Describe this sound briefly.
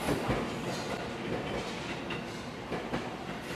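JR West 223 series electric train pulling away from the platform: wheels clacking over rail joints, with the traction motors' whine rising slowly in pitch as it accelerates.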